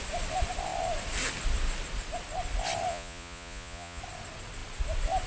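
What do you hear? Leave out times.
Spotted dove calling.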